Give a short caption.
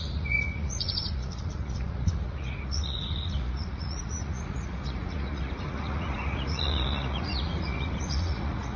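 Several wild birds calling.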